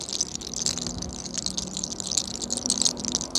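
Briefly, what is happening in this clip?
Fine, rapid crackling of a tightly rolled lock of hair as it is twisted between the fingers and pulled in the hair-cracking scalp technique.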